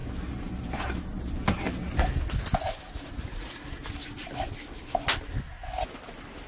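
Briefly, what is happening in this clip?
Hands tearing off and shaping lumps of lavash bread dough on a floured wooden board.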